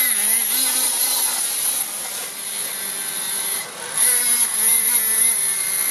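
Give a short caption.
O.S. two-stroke glow-fuel (nitro) engine of an HPI Nitro King RC monster truck running hard.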